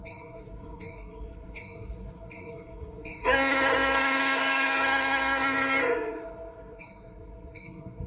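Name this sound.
train horn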